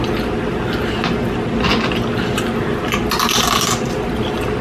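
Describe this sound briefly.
Close-up eating sounds.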